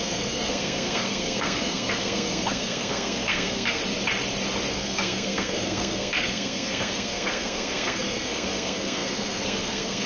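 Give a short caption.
Steady machinery drone with a constant low hum, as in a ship's engine room.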